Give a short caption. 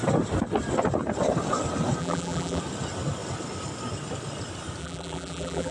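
On-board sound of a motorcycle being ridden along a road.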